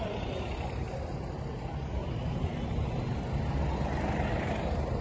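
Double-decker buses driving past at close range: a steady low engine rumble, swelling about three and a half seconds in as a red double-decker goes by.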